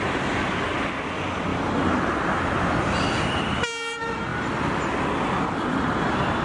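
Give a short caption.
Diesel-hauled passenger train running along the track amid steady road traffic noise.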